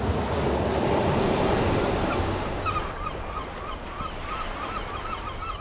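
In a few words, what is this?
surf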